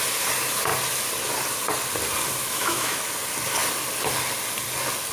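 Chicken pieces, vegetables and tomato sauce sizzling as they fry in a metal pot, with a steady hiss throughout. A wooden spoon stirs them, knocking and scraping against the pot about once a second. This is the spiced base being fried before water is added.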